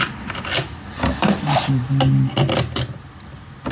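Handling noise from the plastic and metal parts of a Stihl pole pruner head being worked on a wooden workbench: a run of sharp clicks and knocks with some scraping and rubbing, and a low steady droning tone for about a second in the middle.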